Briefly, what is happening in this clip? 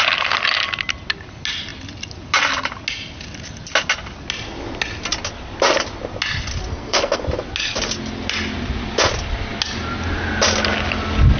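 Hammer cracking walnuts in their shells on a wooden block.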